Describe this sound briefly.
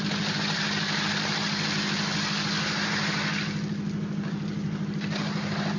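A motor or engine running steadily.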